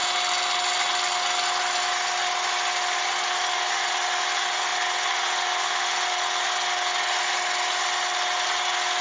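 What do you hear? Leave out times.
Metal lathe running at a steady speed after spinning up, its drive giving a steady whine over an even hiss.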